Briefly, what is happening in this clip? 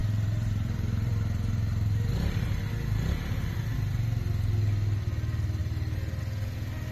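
Keeway SR125's 125cc air-cooled single-cylinder four-stroke engine idling steadily.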